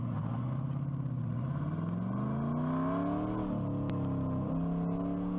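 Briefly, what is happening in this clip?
LS V8 engine of an Exomotive Exocet autocross car under hard acceleration.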